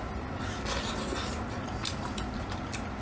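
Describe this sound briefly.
A person eating boiled dumplings in chili-oil soup: chewing and slurping, with many short wet smacks and clicks scattered throughout.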